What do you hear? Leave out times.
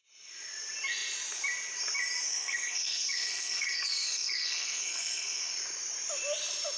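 Forest ambience fading in: many birds calling at once, with repeated short chirps and falling whistles, over a steady high insect hiss.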